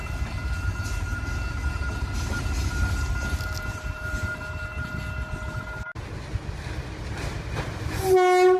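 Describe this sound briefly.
A train passing: a steady rumble of wheels on track.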